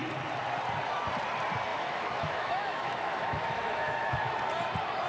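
Arena crowd cheering steadily in a large hall, the crowd's reaction to a putback dunk just made.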